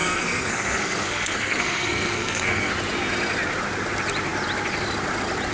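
Motor of a radio-controlled Cessna 400 model floatplane whining faintly as it flies overhead, with bird calls and one sharp click about a second in.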